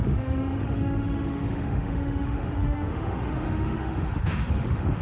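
Recycling truck's engine running with a steady low rumble and a humming tone, as the truck moves off slowly on wet, snowy pavement. A brief hiss comes about three-quarters of the way through.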